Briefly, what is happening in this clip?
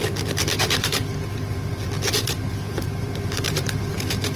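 A hand-held hacksaw blade scraping and sawing against metal in short spells of back-and-forth strokes that start and stop irregularly, over a steady low hum.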